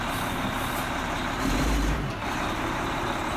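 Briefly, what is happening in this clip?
Detroit diesel engine of a 1999 Oshkosh 4x4 plow truck idling steadily.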